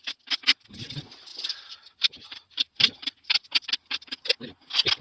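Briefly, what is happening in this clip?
500-yen coins clinking and clicking as they are handled, counted and set down in rows and stacks on a wooden table, with three louder spells of clattering spread through.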